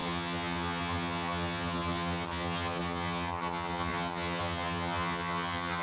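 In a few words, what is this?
footsteps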